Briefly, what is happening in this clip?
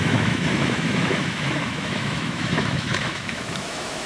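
Moose cow and calf running through shallow water, a rush of splashing water.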